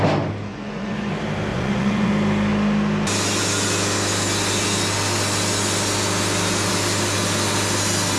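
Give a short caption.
Wood-Mizer LT70 Super Wide band sawmill running as its blade cuts through a maple log, a loud steady machine hum over the sawing.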